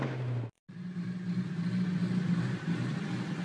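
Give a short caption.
Nissan Silvia S15's turbocharged engine revving up.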